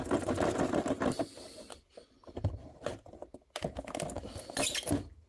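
A cardboard collector box being opened by hand, the tape just cut: rapid clicks and scrapes of card for about two seconds, a few scattered taps, then another burst of scraping near the end as the box comes open onto its plastic tray.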